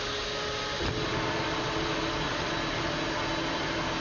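Vacuum cleaner running steadily: a loud rush of air with a motor whine whose pitch steps down slightly about a second in.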